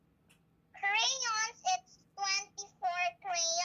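A child singing in a high voice, short sung notes starting about a second in.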